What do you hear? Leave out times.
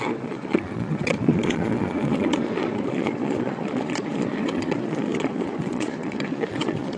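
Hard plastic wheels of a toddler's ride-on toy car rolling over rough asphalt: a steady low rumble with scattered small clicks and rattles.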